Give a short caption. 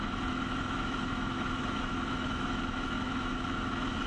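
Motorcycle cruising at a steady speed: the engine holds a constant drone under steady wind and road noise, with no change in revs.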